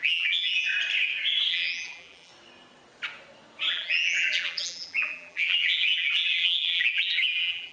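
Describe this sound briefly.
Red-whiskered bulbul singing.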